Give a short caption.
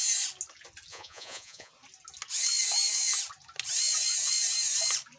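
Small geared DC motor of a homemade RC row boat whining as it is switched on and off from the remote.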